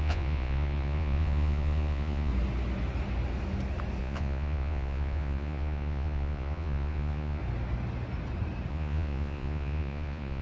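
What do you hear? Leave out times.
Road traffic: a steady low engine rumble with the wash of passing vehicles, and a few light clicks.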